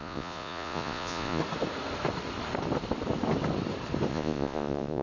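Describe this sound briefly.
SIG articulated light-rail tram passing close by on ballasted track, its wheels running on the rails, mixed with wind on the microphone.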